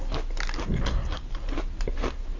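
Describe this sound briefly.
Close-miked biting and chewing of a crunchy, pineapple-shaped treat: a dense, irregular run of crisp crunches all the way through.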